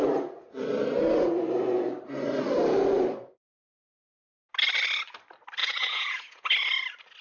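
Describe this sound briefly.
A polar bear vocalizing: three long, low calls.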